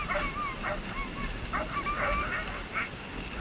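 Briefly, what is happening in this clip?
Sled dogs yipping and whining in many short, rising and falling cries, with a low rumble underneath.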